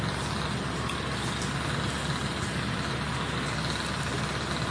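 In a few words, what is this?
traffic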